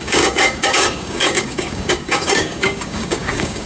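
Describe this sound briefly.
Ceramic thermocouple block being worked loose from a tight fit in a kiln's sheet-metal mounting box, with irregular scraping and clicking against the metal.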